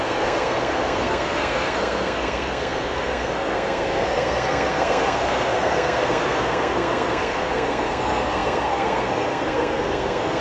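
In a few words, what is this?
airplane engine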